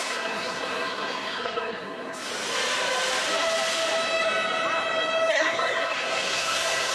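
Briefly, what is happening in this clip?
Procession brass bugles holding two long notes.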